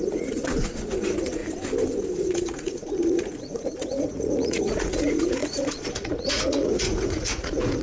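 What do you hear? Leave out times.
Many domestic pigeons cooing together in a loft, a steady wavering murmur, with a few sharp clicks scattered through it.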